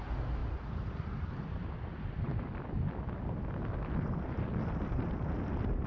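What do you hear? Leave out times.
Wind buffeting the microphone of a roof-mounted camera, mixed with road and traffic noise from a moving vehicle.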